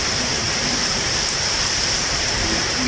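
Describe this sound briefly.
Steady rain falling during a thunderstorm, heard as a continuous even hiss with no thunderclaps.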